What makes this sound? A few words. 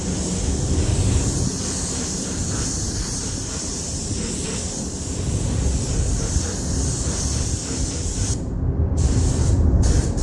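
spray gun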